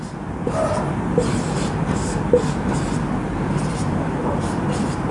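Marker pen writing on a whiteboard in a run of short scratchy strokes, with a few light taps as the tip touches down.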